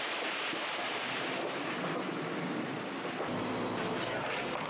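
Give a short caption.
Heavy construction machinery working: an engine running with clanks and knocks.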